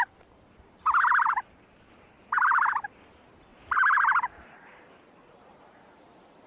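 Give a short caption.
A repeated animal call.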